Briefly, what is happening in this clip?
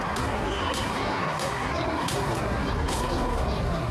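Outdoor ambience: small birds chirping again and again, with scattered sharp clicks over a faint steady background.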